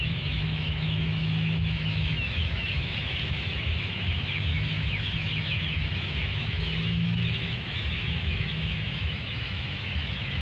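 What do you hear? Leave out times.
Steady high-pitched chorus of night insects trilling, with low tones coming and going underneath.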